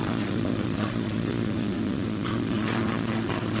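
A steady low hum with a faint rumble underneath, unchanging throughout.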